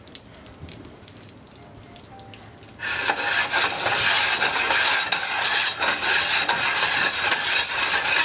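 Clarified butter sizzling faintly in a nonstick skillet on an electric coil burner. About two and a half seconds in, a loud, uneven scraping rub starts as the skillet is swirled and slid around on the coil.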